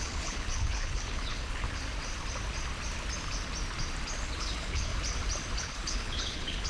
dale, Piramida, Slovenia - spring waters
spring sounds ... stream, distant carbide firing, birds